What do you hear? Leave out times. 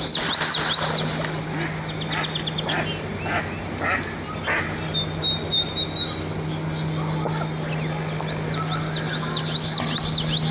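Small birds singing and chirping.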